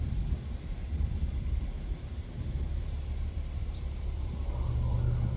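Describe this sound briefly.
Agricultural crop-dusting airplane's engine and propeller droning as it turns and comes back low over the field, over a heavy low rumble.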